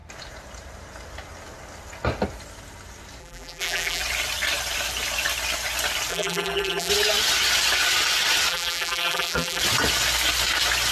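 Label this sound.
frying food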